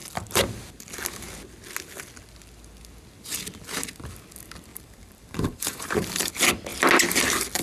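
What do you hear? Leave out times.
Glossy slime being kneaded and stretched by hand.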